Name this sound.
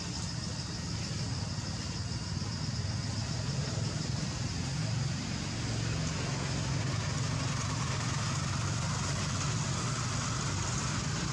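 ambient noise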